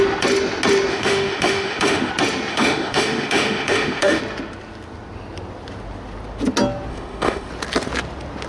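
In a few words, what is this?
hammer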